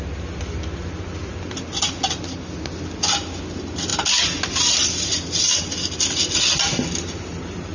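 Metal clinks and scrapes as a dirt-clogged perforated steel strainer basket is worked loose and drawn out of a chilled-water line strainer housing. The loudest knock comes a little over three and a half seconds in, over a steady low hum.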